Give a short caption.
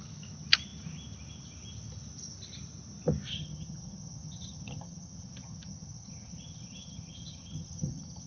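Steady high-pitched chorus of insects, with scattered light clicks and knocks.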